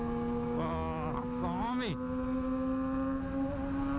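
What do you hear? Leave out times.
Sport motorcycle engine pulling through the gears at highway speed. Its pitch climbs steadily and drops back at each upshift, again and again.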